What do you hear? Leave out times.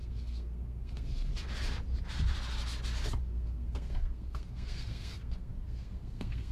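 Paper and cardboard rustling as a K-pop album's packaging and photobook are handled and opened, with small clicks and taps.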